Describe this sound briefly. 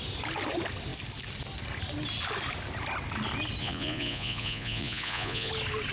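Freshly caught fish flapping in a metal basin.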